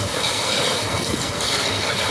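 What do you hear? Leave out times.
Concrete pump truck's diesel engine running steadily while concrete is pumped through the boom hose.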